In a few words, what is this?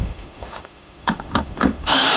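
cordless drill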